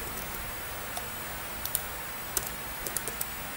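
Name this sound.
computer keyboard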